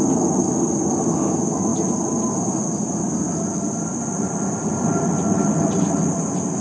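Distant jet engine rumble from an Airbus A380 rolling out on the runway after landing, over a steady high-pitched buzz of insects.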